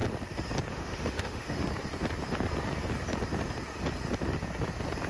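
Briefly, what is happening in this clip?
Steam-hauled passenger train running along, heard from onboard: steady wind rush buffeting the microphone over the low rumble of the train on the track.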